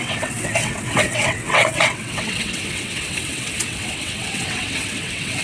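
A hand works mustard paste into a little water in a steel bowl, with a few clinks and scrapes against the bowl. From about two and a half seconds in, there is a steady bubbling hiss of curry broth boiling in the pan.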